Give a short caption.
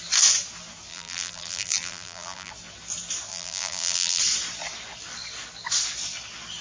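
Irregular crackling and rustling of leaves and twigs.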